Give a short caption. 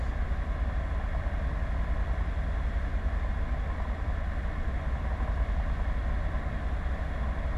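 Rotax 912 engine and propeller of a PS-28 Cruiser light aircraft droning steadily, heard from inside the cabin.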